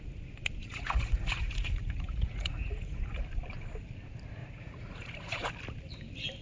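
Water splashing and sloshing as a person wades through a pond, with scattered small splashes and drips.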